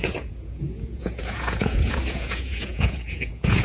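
Rummaging by hand through a packed fabric tool bag: scattered soft knocks and rustles as tools and gloves are shifted and lifted out, with a louder bump near the end.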